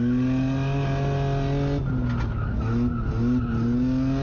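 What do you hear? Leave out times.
Nissan Skyline R33's engine heard from inside the cabin, revving up and dropping again over and over through a drift run.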